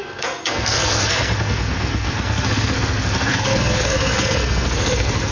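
A motorcycle engine, freshly repaired, starts up about half a second in and runs steadily.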